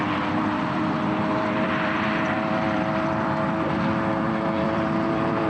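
Propeller-driven fixed-wing UAV flying overhead, its engine and propeller giving a steady drone with a constant pitch.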